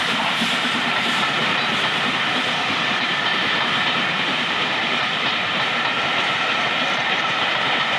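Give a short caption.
SR Schools class three-cylinder 4-4-0 steam locomotive No. 926 'Repton' working a passenger train, its exhaust beats growing louder as it approaches and passes close. The coaches follow, their wheels clattering over the rail joints.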